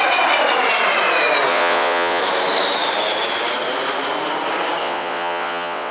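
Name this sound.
jet bomber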